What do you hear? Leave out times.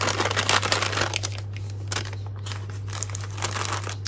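A paper gift bag crinkling and rustling as it is opened and handled to take out rolls of washi tape.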